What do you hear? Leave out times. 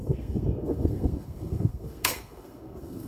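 Steel practice swords, a rapier against a jian, striking each other in sparring.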